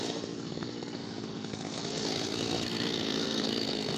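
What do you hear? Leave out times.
Chainsaw running throughout.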